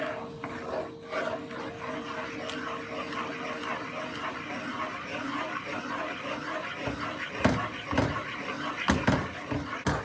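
Wooden spatula stirring and scraping a thick, bubbling milk-powder mixture for khoya in a nonstick pan, a continuous sloshing rustle with a steady faint hum underneath. Several sharper knocks of the spatula against the pan come in the second half.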